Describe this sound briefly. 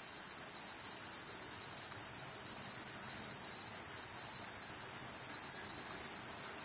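Cicadas buzzing in a steady, unbroken high-pitched chorus.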